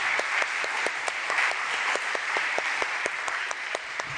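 Audience applauding, a dense patter of clapping that thins out and fades near the end.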